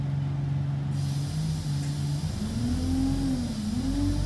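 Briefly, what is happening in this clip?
Alexander Dennis Enviro 200 single-deck bus heard from inside: the diesel engine idles steadily.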